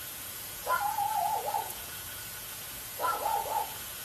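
Dogs barking faintly in the background: two short pitched calls, one about a second in and another about three seconds in.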